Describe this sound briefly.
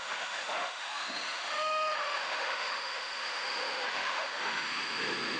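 Two jet cars' turbine engines running.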